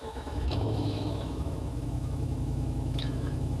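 The 6.4-litre Hemi V8 of a 2022 Ram 2500 Power Wagon starting at the push of the button, catching at once with a brief flare in revs, then settling into a steady low idle, heard from inside the cab.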